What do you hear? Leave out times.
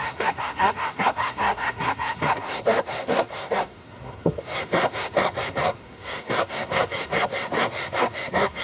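Hand saw cutting through wood in quick, even back-and-forth strokes, stopping briefly a few times before carrying on.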